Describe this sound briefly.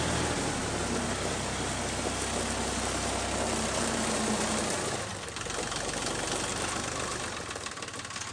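Compact tractor engine running.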